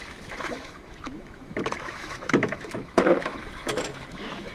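Hooked bluefish thrashing at the surface right beside a boat, water splashing and slapping against the hull, with several sudden louder splashes in the middle, the loudest a little past three seconds in.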